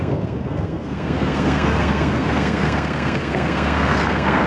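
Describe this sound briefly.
Airbus A320's twin turbofan engines in a low display flyby.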